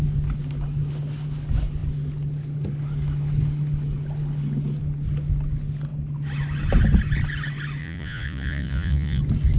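Sounds on a small fishing boat: a steady low hum under uneven wind buffeting on the microphone. A higher whirring joins about six seconds in and carries on to the end.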